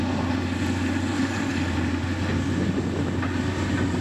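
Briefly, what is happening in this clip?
Heavy engines of a Demag H95 hydraulic face shovel and a FAUN K85.5 dump truck running steadily and loudly as the shovel digs and swings to load rock, with a few faint clicks and knocks.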